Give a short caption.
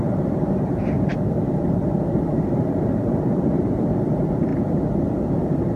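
Steady, unchanging drone of an airliner cabin at cruise: jet engine and airflow noise heard from inside at a window seat.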